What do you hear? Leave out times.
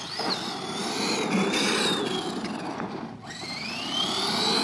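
Losi High Roller RC monster truck's electric motor whining, rising and falling in pitch as the truck speeds up and slows down over three runs, with tyre noise rushing on the road surface.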